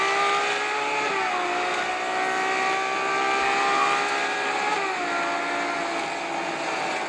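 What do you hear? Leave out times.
Sports car engine running close by, its pitch rising and falling in slow swells as it is revved.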